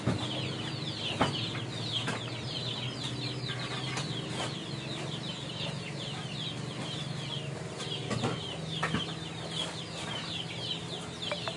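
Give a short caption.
Chickens calling without pause, a dense chorus of many quick, high, falling cheeps. A few sharp knocks or clatters cut through it.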